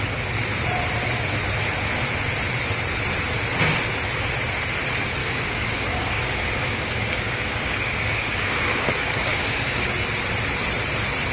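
Takoyaki batter sizzling steadily in the wells of a hot takoyaki pan.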